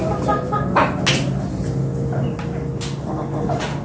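Domestic roosters clucking, with a quick run of short clucks in the first second. A few sharp taps come about a second in and again near three seconds.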